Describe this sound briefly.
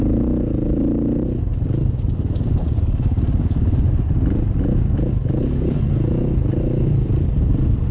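KTM enduro motorcycle engine, heard from the rider's own bike, revving up and easing off again and again with the throttle as it rides a dirt trail.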